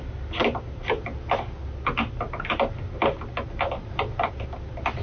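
Hand ratchet clicking in short uneven runs as it tightens the screws holding a motorcycle's plastic battery tray.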